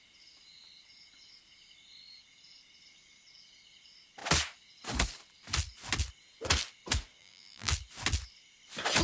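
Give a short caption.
A steady high chorus of insects chirping underneath, broken by loud sharp thumps.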